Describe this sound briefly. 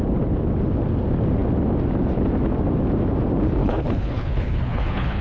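Wind buffeting a helmet camera's microphone during parachute descent.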